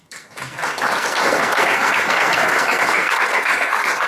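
Audience applauding: many hands clapping, starting within the first half second, holding steady, then thinning out near the end.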